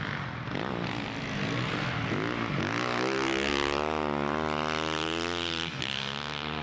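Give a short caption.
Motocross dirt bike engines revving, the pitch climbing through the gears and dropping off again over and over.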